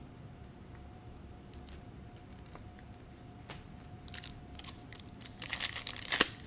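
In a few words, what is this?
card pack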